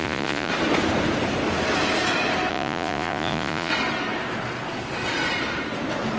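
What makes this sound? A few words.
freight train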